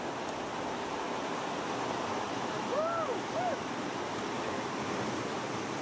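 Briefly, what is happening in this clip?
Ocean surf washing steadily onto the beach.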